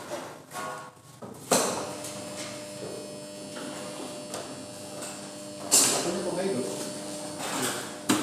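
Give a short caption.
Repeated knocks and clatter from a metal electrical control panel enclosure being handled: its hinged lid unfastened and swung open and the wiring and contactors inside handled. A faint steady hum runs underneath through much of it.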